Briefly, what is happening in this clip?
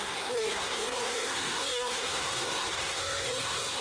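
Honda CBR600RR's inline-four revving through an Akrapovic carbon-fibre slip-on exhaust.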